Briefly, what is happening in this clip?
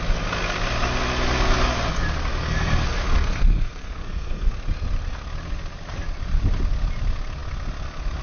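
AMC Eagle's engine revving in repeated surges as the four-wheel-drive car tries to pull out of soft beach sand where it is stuck.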